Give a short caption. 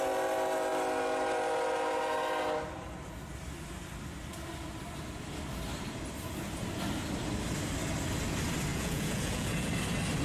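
Horn of a CSX diesel freight locomotive blaring a long series of long and short blasts as it passes a grade crossing.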